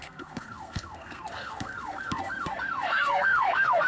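Emergency vehicle siren in a fast rising-and-falling yelp, about three to four cycles a second, growing louder toward the end. A basketball bounces on the court a few times underneath it.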